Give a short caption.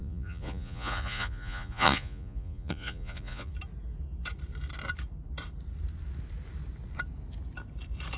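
Digging by hand in dump soil: a tool scraping and scratching through dirt and buried debris in irregular strokes, with a few sharper knocks or clinks, to free a buried bottle.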